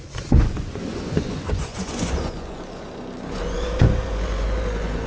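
A car door shuts with a heavy thump about half a second in, followed by a few softer knocks. A low steady hum comes in about three and a half seconds in, with another sharp knock at about four seconds.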